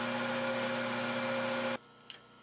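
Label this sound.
lathe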